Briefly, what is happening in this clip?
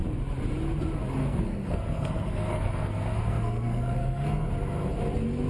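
Nissan Laurel C35's engine heard from inside the cabin while drifting hard, the revs climbing and dropping again and again through the slides.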